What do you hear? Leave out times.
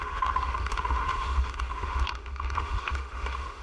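Mountain bike riding over a rocky dirt trail: tyres crunching over loose rock with frequent sharp clicks and knocks as the bike rattles over bumps, over a steady low wind rumble on the microphone.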